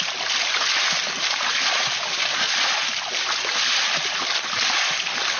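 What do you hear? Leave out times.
Continuous irregular splashing and sloshing of water as a partly swamped bangka, a small boat, is bailed out by hand.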